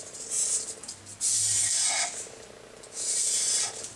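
Sharpie marker drawn across thin translucent paper in three faint strokes of about a second or less each, outlining a drawing.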